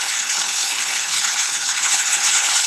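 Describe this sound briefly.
Radio-controlled truck's drivetrain, motor and gears, running with its wheels spinning freely off the ground.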